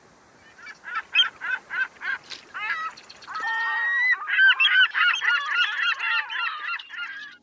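Birds calling repeatedly: single calls about three a second at first, then many overlapping calls from about halfway through.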